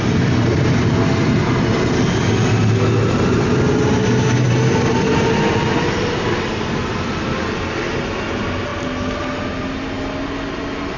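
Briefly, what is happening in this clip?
Class 1440 Alstom Coradia Continental electric multiple unit pulling away along the platform. Its traction motors whine in several tones that glide upward in pitch as it gathers speed.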